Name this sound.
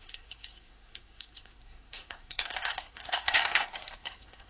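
colored pencils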